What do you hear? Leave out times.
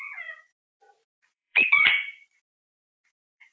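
Parrot calls.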